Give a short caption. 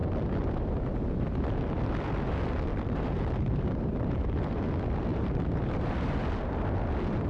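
Freefall wind rushing over a skydiver's camera microphone.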